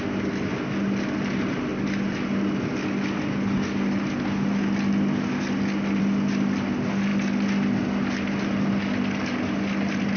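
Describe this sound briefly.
Kalsi KMC-7000 chain-feed automatic thread book sewing machine running: a steady motor hum under a fast, continuous clicking of its sewing and feed mechanism.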